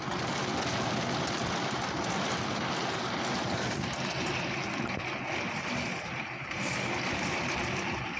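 Heavy rain falling in strong, gusty wind: a steady rushing noise that swells now and then, with two brief knocks about three and a half and four and a half seconds in.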